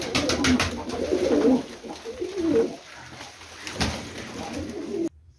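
Pigeon cooing in wavering low calls, with scattered sharp clicks and knocks around it; the sound cuts off suddenly near the end.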